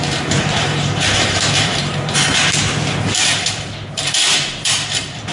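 Coiled electric-furnace element wire being fed by hand through the ceramic insulators of a metal heater rack: irregular light metallic clicks and scrapes of the wire against the rack, the loudest just after four seconds in.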